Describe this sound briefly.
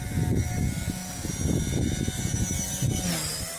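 Blade mCP X BL micro collective-pitch RC helicopter in flight: a steady high whine from its motor and rotors, its pitch sagging and recovering several times as it manoeuvres.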